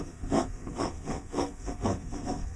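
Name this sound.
pen on paper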